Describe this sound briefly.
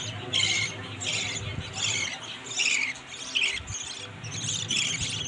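Budgerigars in the nest calling as the adults feed the chicks.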